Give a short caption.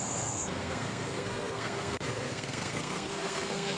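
An engine running steadily with a low hum, under indistinct voices.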